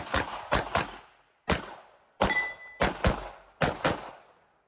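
Handgun shots fired rapidly in a practical-shooting drill: about ten shots, mostly double-taps a quarter second apart, with short gaps between pairs. A brief ringing tone follows the shot about two and a half seconds in.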